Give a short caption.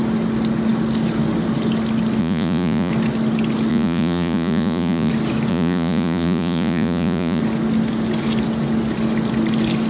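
A motor hums steadily at one unchanging pitch while water sprays and splashes into a concrete gutter.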